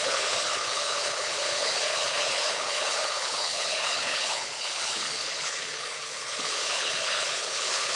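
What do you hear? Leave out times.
Several motorised walking robot toys running at once: small geared motors whirring and their walking legs working on a wooden floor, a steady mechanical buzz.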